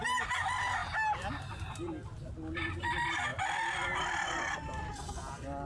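Several gamecocks crowing over one another, with clucking between the crows.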